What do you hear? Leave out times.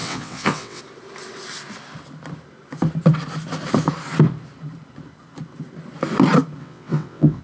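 Album photobook pages being turned and the cardboard packaging handled: paper rustling and scraping.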